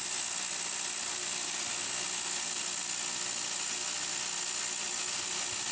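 Ultrasonic cleaning tank running, a steady hiss over a faint low hum, as it degreases polished aluminium parts of polishing compound.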